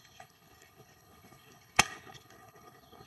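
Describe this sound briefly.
Open wood fire crackling under a spit-roasting chicken: scattered small crackles.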